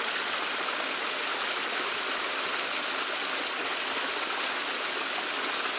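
A steady, even rushing noise like running water, with no breaks or separate events.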